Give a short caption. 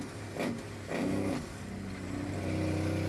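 A truck's engine heard from inside the cab, pulling hard, repeatedly falling off briefly and picking up again, with a faint rising whine high above it.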